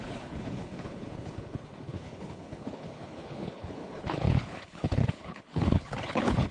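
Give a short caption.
Skis moving over snow, stride after stride, in an uneven rhythm of scraping and crunching.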